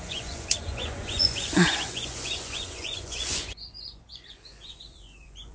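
Newly hatched Cheonggye chicks peeping, about four short high peeps a second, then more scattered peeps after the background noise drops suddenly near the middle. A brief low sound about one and a half seconds in is the loudest moment.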